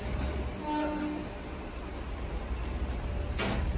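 Electric train's camshaft-controlled traction motors starting to pull away, heard from inside the carriage: a low hum builds steadily. A short burst of hiss comes near the end.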